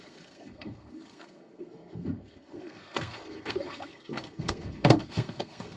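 Water sloshing and splashing in a boat's live-bait well as a hand reaches in after a live jack. There are irregular splashes and knocks, louder and more frequent near the end.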